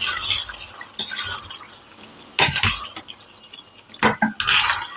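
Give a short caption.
Cream sauce simmering in a pan, with irregular wet pops and plops from bubbles breaking over a soft hiss.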